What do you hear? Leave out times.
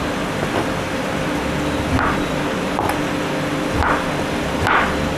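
A knife cutting a block of tempeh on a plastic cutting board: about eight sharp taps of the blade hitting the board.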